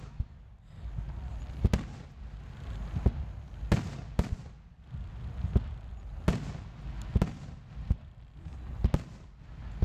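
Aerial firework shells bursting in quick succession: about a dozen sharp bangs at uneven intervals, over a continuous low rumble and crackle.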